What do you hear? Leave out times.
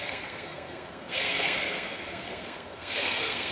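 A person breathing slowly and deliberately during yoga practice.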